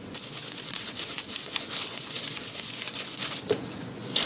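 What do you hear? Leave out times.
Thin Japanese repair paper being torn by hand.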